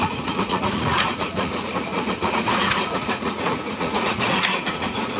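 Farm tractor engine running steadily in the field, powering a straw baler.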